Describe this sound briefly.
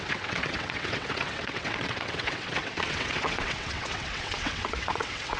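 Steady rain falling, an even hiss of drops.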